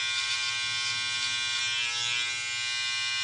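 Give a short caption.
Electric hair clipper running with a steady buzzing hum while trimming beard hair along the jawline, its upper hiss shifting as it is moved through the hair.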